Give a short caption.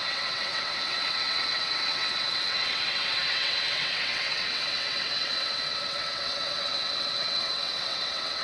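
HO-scale model freight cars and a caboose rolling along the track, a steady mechanical running noise over a constant high hiss.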